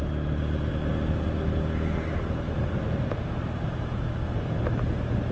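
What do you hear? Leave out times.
Bajaj Pulsar N160's single-cylinder engine pulling through the gears.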